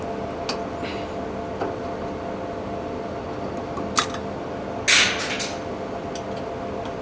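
Steady hum of the running air-conditioning unit, with a few light metallic clicks of a hex key on the brass service valves and a brief louder noise about five seconds in.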